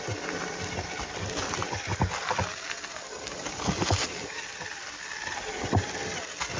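Traxxas TRX-4 RC crawler creeping over rocks, roots and dry leaves: the tyres crunch through the leaf litter and the chassis and wheels knock irregularly on rock, with two louder knocks in the second half, over a faint motor whine.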